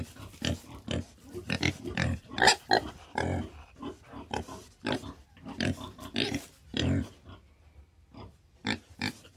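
Pig grunting: a rapid, irregular run of short grunts that thins out about six and a half seconds in, with a few more grunts near the end.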